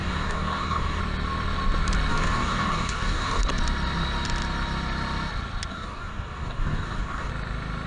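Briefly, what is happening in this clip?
Go-kart engine running under race load, its pitch rising and falling as the kart accelerates and lifts through the corners.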